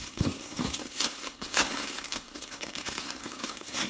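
Packaging rustling and crinkling inside a cardboard box as hands rummage through it and lift out an item, in irregular crackles, the sharpest a little over a second and near two seconds in.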